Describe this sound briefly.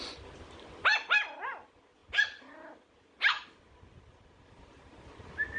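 Pomeranian puppy yapping in high-pitched barks.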